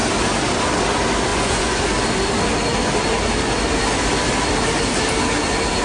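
Veneer-processing machinery running steadily, an even mechanical noise with a faint high whine.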